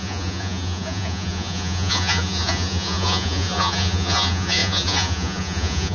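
Metal spatula scraping and clinking against a large iron tawa as a corn, onion and sauce mixture is stirred and spread on the hot plate, with a light sizzle. The clinks come thickest in the middle, over a steady low hum.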